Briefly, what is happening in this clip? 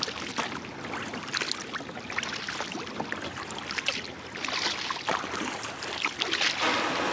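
Kayak paddle strokes and water splashing and lapping against the hull, with wind on the microphone.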